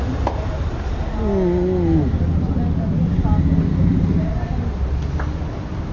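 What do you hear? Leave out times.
Street traffic.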